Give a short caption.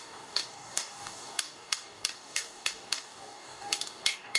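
Hand hammer striking red-hot iron on an anvil, forging a homi blade.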